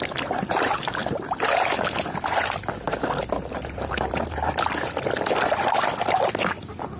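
Water pouring and trickling in uneven spurts as a muddy toy is rinsed, with small clicks and knocks of the toy being handled.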